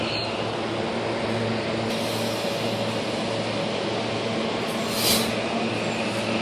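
SEPTA electric multiple-unit commuter train moving slowly along the platform with a steady low hum, and a short, sharp hiss of air about four and a half seconds in.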